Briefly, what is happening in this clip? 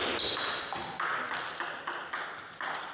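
Table tennis ball clicking off the bats and bouncing on the table in a sharp, uneven series of light hits with a short ring after each.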